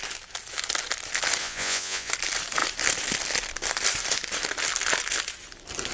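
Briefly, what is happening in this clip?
Clear plastic bags crinkling and rustling as small sealed packets of diamond painting drills are handled and stuffed into a larger plastic bag, in bursts with short pauses between them.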